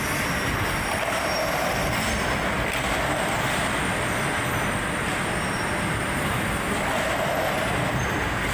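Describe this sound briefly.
Textile printing machinery running in a factory: a steady mechanical din.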